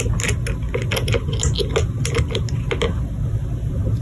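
Quick, irregular light clicks and taps of handling a small plastic case of endodontic rotary files while a file is picked out, stopping about three seconds in.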